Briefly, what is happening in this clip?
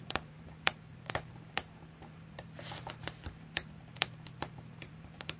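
Teeth of a plastic comb stabbed again and again into a sheet of polystyrene foam board, stamping a rough plaster-like texture: irregular quick clicks and taps, sometimes in rapid runs.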